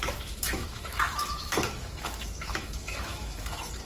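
Hand tossing raw chicken pieces in their marinade in a pot: irregular wet squelches and light knocks against the pot, the sharpest a little under two seconds in.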